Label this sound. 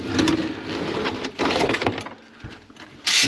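power tool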